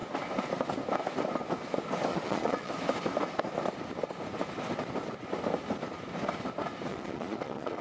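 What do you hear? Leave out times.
Heritage railway carriage running along the track, heard from inside by an open window: a steady rumble and rattle with the clickety-clack of wheels over rail joints.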